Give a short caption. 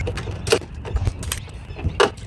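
Butter knife striking and prying into the grooves of a Lippert screwless window frame on an RV door: many sharp, irregular clicks and knocks as the frame's locks are worked loose.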